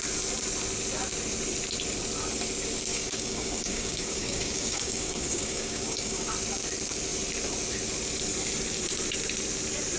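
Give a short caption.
Gringas (tortillas topped with melted cheese and fried meat) frying in oil in a skillet: a steady sizzle with scattered sharp pops and crackles of spattering fat.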